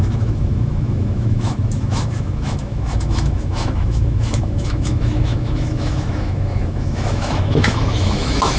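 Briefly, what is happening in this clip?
Fine paintbrush dabbing and stroking watercolor onto semi-gloss card stock: faint, light scratchy taps over a low room hum.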